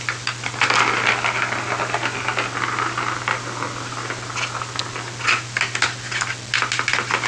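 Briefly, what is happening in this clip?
Kittens batting a ball around a plastic circular track toy, the Catit Senses Play Circuit: irregular light clicks and rattles of paws on the plastic and the ball rolling in the track.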